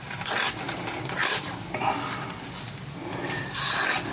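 Sharp carbon-fiber scissors snipping through carbon fiber cloth, three separate cuts as excess fabric is trimmed off a mold.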